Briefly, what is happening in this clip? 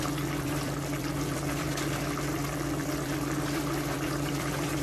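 Pot of broth heating toward a boil, a steady liquid hiss and bubble over a low, steady hum.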